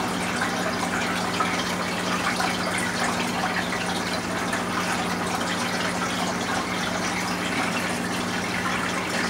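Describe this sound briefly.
Aquarium filter running: a steady trickle and splash of water falling into the tank, over a low, constant hum.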